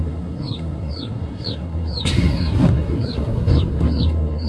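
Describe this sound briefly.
Chicken peeping over and over inside a moving car.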